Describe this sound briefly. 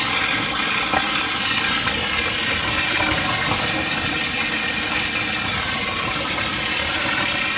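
Cold mains water running from a hose nozzle into the grain mash in a mash tun, a steady rush of water into liquid, to bring the mash temperature down by about a degree.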